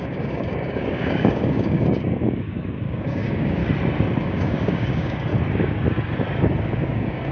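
Motorbike engine running while it is ridden slowly along a road, heard from on board as a steady noise.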